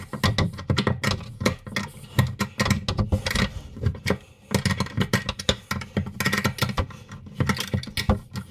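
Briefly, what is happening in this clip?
Worktop connector bolt being tightened with a 10 mm open spanner: quick, irregular metal clicks and rattles as the spanner is worked round and refitted on the nut.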